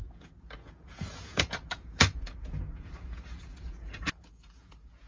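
Objects being handled on a work surface: a run of small clicks and taps, a brief rustle, and three sharp knocks about one and a half, two and four seconds in.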